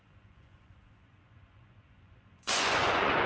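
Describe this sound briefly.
A Beretta 92FS 9mm pistol firing in an indoor range.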